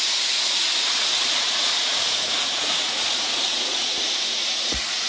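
Roco H0 model high-speed trains (ICE Velaro and ÖBB Railjet) running at speed: a steady rushing hiss, with one short knock near the end.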